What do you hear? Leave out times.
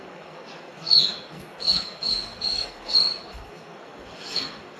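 Golden retriever whining: two runs of short, high-pitched whines, about eight in each.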